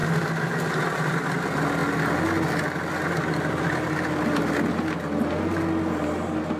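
Engine of a snow-plowing vehicle running steadily under load as its blade pushes snow, its note stepping up slightly about two seconds in.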